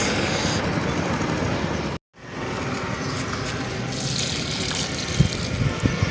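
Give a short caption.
Roadside traffic noise from passing vehicles.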